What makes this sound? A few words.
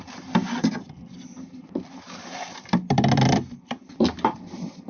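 rustling bedding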